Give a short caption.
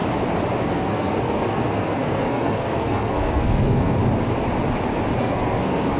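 Flash-flood water rushing and churning in a steady, unbroken stream.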